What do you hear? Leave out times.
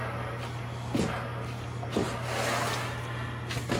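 Shark S1000 steam mop running with a steady low electric hum and a faint hiss, broken by several sharp knocks as the mop's handle and swivel head are worked.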